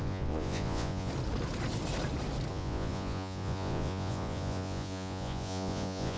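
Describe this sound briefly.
Small car driving fast, with engine and road noise heard from inside the cabin.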